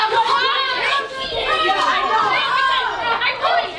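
Several children shouting and yelling over one another, a loud, unruly classroom din with no single voice standing out.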